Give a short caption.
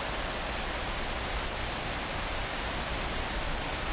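Heavy thunderstorm rain pouring down in a dense, steady hiss.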